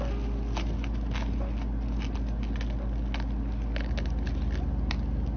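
Tissue paper crinkling and crackling in the hands as a sticker is slowly picked and peeled off the wrapping, with scattered small crackles throughout, over a steady low hum.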